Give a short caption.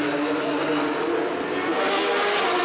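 Racing motorcycle engines running at high revs as the bikes pass at speed on a straight, loud and continuous. Several engine notes overlap, their pitches rising and falling slowly as the bikes go by.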